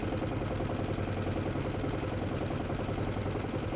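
Boat's outboard motor running at a steady low idle, an even hum with no change in speed.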